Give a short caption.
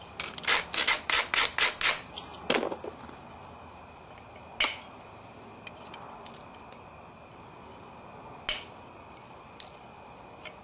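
Sharp clicks of a copper-tipped pressure flaker working the edge of a Florida agatized coral point: a quick run of about eight clicks.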